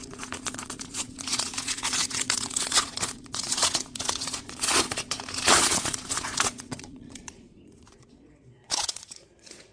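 Foil wrapper of a 2022 Topps Chrome Platinum baseball card pack being torn open and crinkled by hand, a dense crackling that dies away about seven seconds in. One short crackle comes near the end as the cards are handled.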